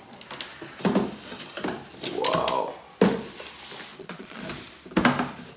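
Large cardboard shoe box being handled: the lid is worked loose, lifted off and set down, with three sharp knocks about a half, two and a half and four and a half seconds in and a short rising-then-falling tone near the middle.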